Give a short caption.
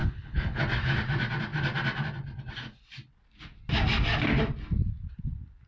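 Handsaw cutting the shoulders of a tenon in 9mm plywood: runs of quick back-and-forth strokes, stopping briefly between runs.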